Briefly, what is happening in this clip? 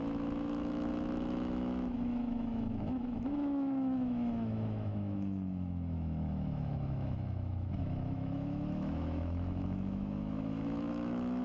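Racing motorcycle engine at full race pace, heard from a camera mounted on the bike's tail.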